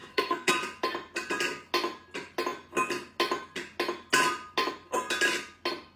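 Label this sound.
food bowl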